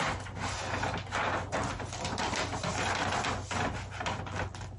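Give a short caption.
Gift-wrapping paper rustling and crinkling as it is folded and pressed around a box, with scattered handling clicks and taps.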